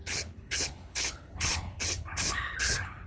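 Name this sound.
spray paint can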